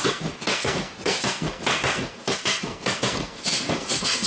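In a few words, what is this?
boxing punches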